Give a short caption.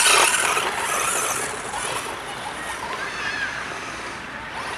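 FTX Vantage 1:10 buggy's 2950kv brushless electric motor whining, with its tyres spraying loose gravel as it drives around a pit. The sound rises and falls several times as it comes near and goes away.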